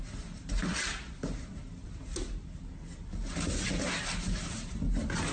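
Cardboard box rustling and scraping in several bursts as a cat claws its way up the side and drops inside. Near the end it cuts off and a low throbbing hum takes over.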